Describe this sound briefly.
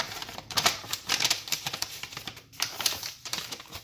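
Paper packing slip rustling and crinkling as it is unfolded and handled: a run of irregular crisp clicks and rustles.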